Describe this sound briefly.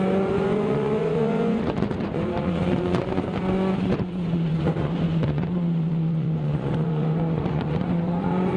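Toyota Celica GT's 1.8-litre four-cylinder engine, heard from inside the cabin, pulling hard during an autocross run. Its pitch climbs and falls again and again as the driver accelerates, lifts and shifts.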